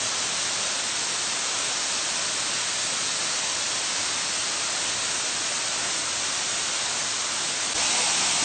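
Waterfall plunging into a pool: a steady, even rush of falling water that steps up louder about seven and a half seconds in.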